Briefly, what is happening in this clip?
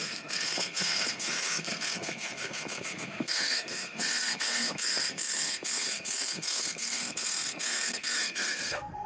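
A gouge roughing down a spinning wooden blank on a lathe.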